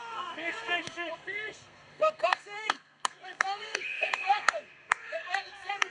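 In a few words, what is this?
clapping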